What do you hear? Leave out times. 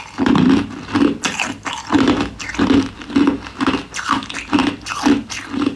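Hard clear ice being bitten and chewed.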